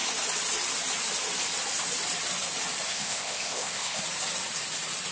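Muddy floodwater gushing and splashing up around a toilet, a steady rushing of water.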